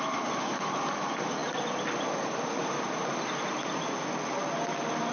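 Steady chorus of insects chirring, with a few faint, scattered clicks.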